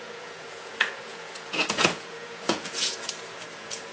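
A few sharp clicks and short rustles from objects being handled on a tabletop: one about a second in, a quick cluster around two seconds, another click and a rustle near three seconds. A steady faint hum runs underneath.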